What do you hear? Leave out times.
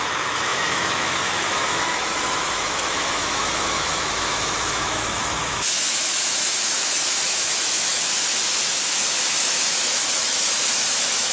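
Cappellotto CapStreet road-line cleaning truck at work.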